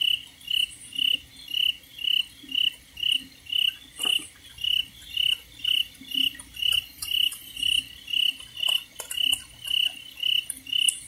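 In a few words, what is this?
cricket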